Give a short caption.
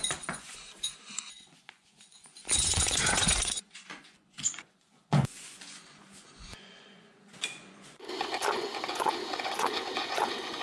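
Household handling sounds in quick succession.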